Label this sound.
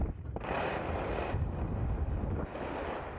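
wind noise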